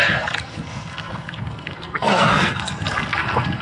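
Two loud, forceful breaths from a swimmer in ice-cold water, about two seconds apart, over water lapping and sloshing at the camera.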